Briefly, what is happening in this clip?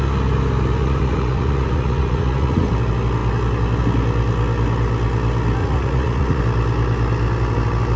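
Diesel engines of a Swaraj 855 and a New Holland tractor at full throttle, straining under heavy load as the two tractors pull against each other in a tug-of-war.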